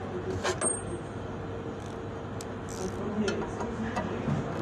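Metal clinks and light taps as a clutch pressure plate is handled onto the flywheel over the alignment bar. The loudest is one sharp metallic clink with a short high ring about half a second in, followed by a few softer ticks.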